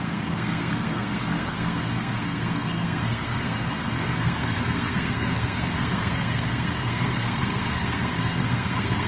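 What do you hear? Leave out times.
Homemade magnet-crankshaft machine running, driven by a small 12 V brushed DC starter motor, with its other DC motors turning as generators: a steady mechanical hum and whir.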